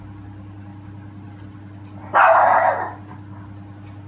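Dog barking in the background: one longer bark about two seconds in and a short bark at the very end, over a low steady hum.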